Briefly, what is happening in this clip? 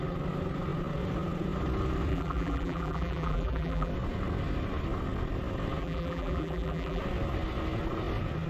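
A motor vehicle's engine running on the move, its pitch shifting as the speed changes, over steady road and wind noise.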